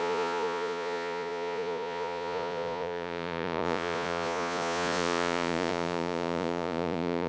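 Race cars at full throttle passing along the main straight. A steady high engine note holds for the first three seconds, then a second, louder car comes through about four seconds in.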